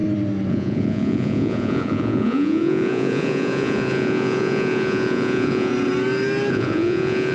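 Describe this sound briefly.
Yamaha SRX 700's three-cylinder two-stroke snowmobile engine under way, the revs easing down.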